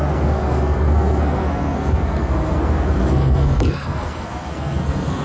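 Road traffic on a busy street: a steady low rumble of passing cars, with a single sharp click a little past three seconds in.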